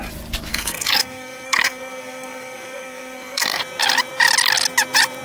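Glass jar being handled and its metal screw lid worked off: a few short squeaky scrapes about a second in, then a busier cluster of scraping and clinking about three and a half to five seconds in.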